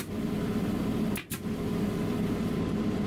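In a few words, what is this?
air stapler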